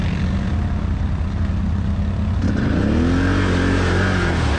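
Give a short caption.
Quad (ATV) engines running under load through mud and water, with a steady engine note.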